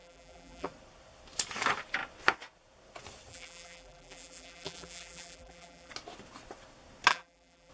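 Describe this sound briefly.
Paper rustling and light knocks of a clear acrylic stamp block being handled on a craft table.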